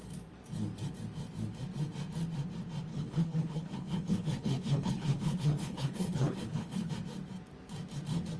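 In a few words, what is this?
handsaw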